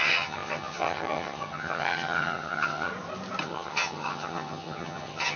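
A spoon clicking and scraping against clay pots as curd is spooned onto chicken pieces, with a few sharp clicks. Birds call repeatedly in the background.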